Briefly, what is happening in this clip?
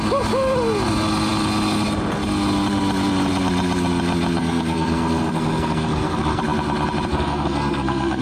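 FM-80 two-stroke motorized-bicycle engine with a mini expansion chamber running under way, its revs slowly rising and falling.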